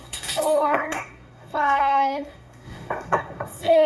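Empty glass canning jars clinking against each other and the tile counter as they are handled, with a woman's voice in between.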